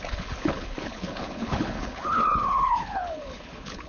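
A horse and a mule wading through a deep muddy creek, their legs splashing and sloshing the water. About two seconds in, a long falling whistle-like tone, the loudest sound here, sounds over the splashing for a little over a second.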